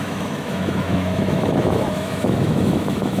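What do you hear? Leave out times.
Kubota DC70 combine harvester's diesel engine running steadily as it cuts and threshes rice, a steady low hum.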